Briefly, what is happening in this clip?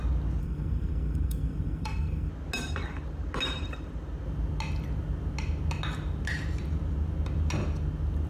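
Metal spoon clinking and scraping against a small glass bowl in irregular light taps.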